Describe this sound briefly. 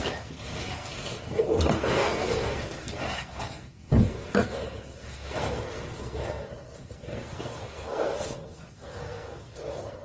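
Scattered sharp clicks and knocks with rustling between them: a wrench and a plastic oil drain pan being handled under a car as the engine's oil drain plug is worked loose during an oil change.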